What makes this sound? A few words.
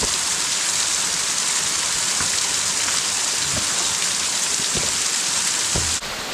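waterfall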